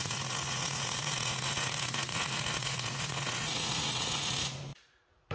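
Wire-feed (MIG) welder laying a bead on a steel post: a steady crackling hiss over a low electrical hum. It stops about four and a half seconds in, and a single light knock follows.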